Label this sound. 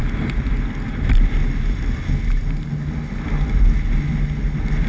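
wind noise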